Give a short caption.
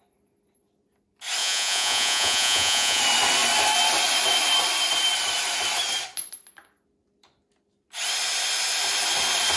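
Milwaukee M18 FUEL brushless compact cordless bandsaw cutting through 3/4-inch galvanized steel pipe.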